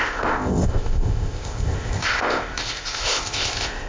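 A metal spatula and a metal baking pan clattering in a few separate knocks, then aluminium foil crinkling as the spatula is worked under the baked salmon.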